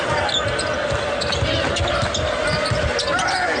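Basketball being dribbled on a hardwood court during a game, short thumps over the steady murmur of an arena crowd.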